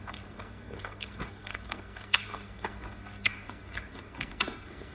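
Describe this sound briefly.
Close-up chewing and biting of a mouthful of raw oysters in fermented fish sauce wrapped in fresh lettuce and herbs.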